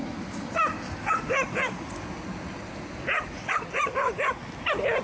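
Stray dogs barking: about a dozen short barks in three quick runs, the first starting about half a second in.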